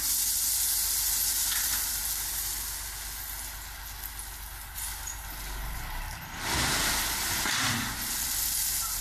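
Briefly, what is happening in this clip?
Ten-wheel dump truck tipping a load of crushed-rock road base: the gravel pours from the raised bed with a steady rushing hiss over the low hum of the diesel engine.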